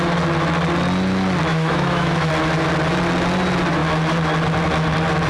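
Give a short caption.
Flexify multirotor drone's motors and propellers running, heard from its onboard camera: a steady droning hum whose pitch wavers and shifts as the motors work to hold the craft in strong wind, over a constant rush of air.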